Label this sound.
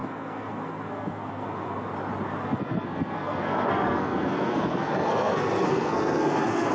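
airplane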